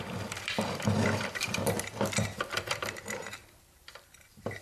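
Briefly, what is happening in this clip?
Split roller drive chain being pulled off its sprockets by hand, the metal links clinking and rattling in irregular spells.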